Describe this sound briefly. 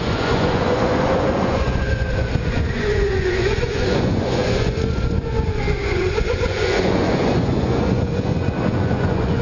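Electric go-kart motor whining, its pitch rising and falling over and over as the kart speeds up and slows through the corners, over a steady low rumble.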